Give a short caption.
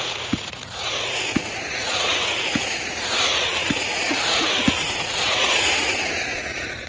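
'Kiss Me' consumer fireworks cake firing.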